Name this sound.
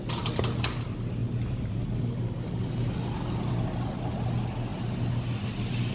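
background hum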